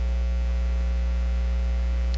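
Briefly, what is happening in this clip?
Steady electrical mains hum from the sound system, level and unchanging, with a couple of faint brief clicks.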